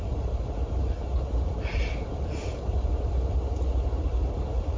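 Car engine running steadily, heard as a low rumble inside the cabin. Two brief soft noises come about one and a half and two and a half seconds in.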